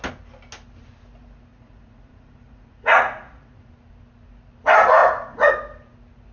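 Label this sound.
dog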